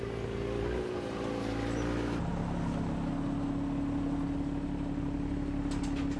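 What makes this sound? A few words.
car engine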